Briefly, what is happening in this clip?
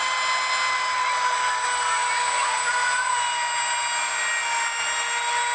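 Compact corded trim router running with a steady high whine as it cuts a decorative profile along a wooden board's edge.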